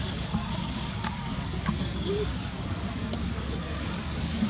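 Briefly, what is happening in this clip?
Outdoor ambience over a steady low rumble.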